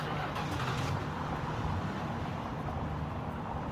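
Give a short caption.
1969 Dodge Charger's V8 idling steadily through its exhaust.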